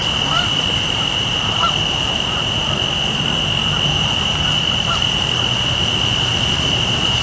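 Male Forbes' tree cricket (Oecanthus forbesi) singing a steady, unbroken high trill. Behind it, wind rumbles on the microphone and a few faint honks come from distant Canada geese.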